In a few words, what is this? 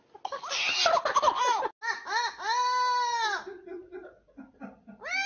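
parrot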